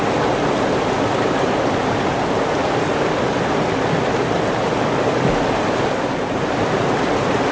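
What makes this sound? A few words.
river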